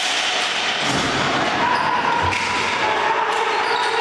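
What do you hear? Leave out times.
Box lacrosse play on a concrete arena floor: several sharp knocks of the hard rubber ball and sticks hitting the floor and boards, under shouting voices.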